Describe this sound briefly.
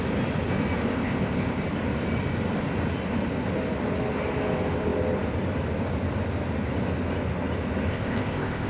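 CSX freight train's cars rolling past and away on curved track: a steady rumble of steel wheels on rail as the train slows under braking, its brake shoes dragging hard enough to smoke.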